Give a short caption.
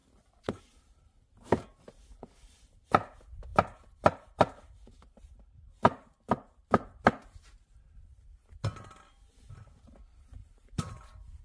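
A knife chopping on a cutting board: about a dozen sharp, separate chops at uneven intervals, some in quick runs.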